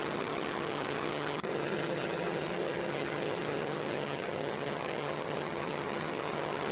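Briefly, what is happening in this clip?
Ocean surf breaking and washing over the rocky shoreline, a continuous rush of moving water.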